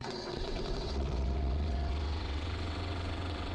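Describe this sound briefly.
A boat's Next Gen marine generator starting from its panel switch: a couple of clicks.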